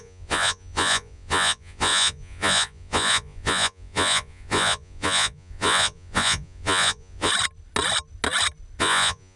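Fillet knife being sharpened, its blade drawn against a sharpener in quick, evenly spaced strokes, about two a second. The strokes stop about nine seconds in.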